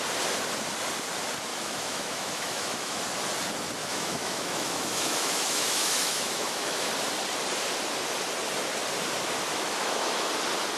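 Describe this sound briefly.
Ocean waves breaking and washing against a rocky volcanic shoreline: a continuous rush of surf.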